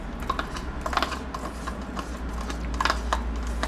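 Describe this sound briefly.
Small metal spoon scraping crème fraîche out of a plastic tub and knocking against a stainless steel pot: a string of irregular light clicks and scrapes.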